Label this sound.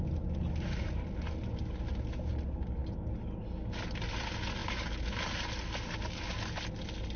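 paper wrapper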